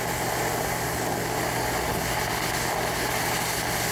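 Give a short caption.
Oxy-acetylene cutting torch burning through a rusty, mill-scaled steel I-beam flange.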